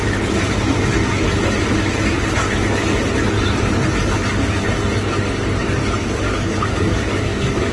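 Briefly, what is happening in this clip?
A steady low mechanical hum with a faint wash of water noise.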